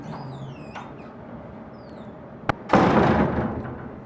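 A classroom door is opened with a few faint squeaks, gives a sharp latch click about two and a half seconds in, then shuts with a loud slam that rings out in the room.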